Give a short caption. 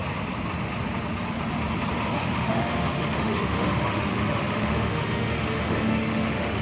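Large diesel bus engine running as the bus pulls past.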